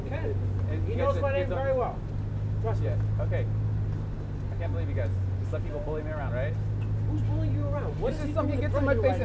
Brooklyn, Bedford Avenue.
A conversation about a bike parking spot.
By JM Charcot.
Brooklyn, NY, USA, 5 September 2010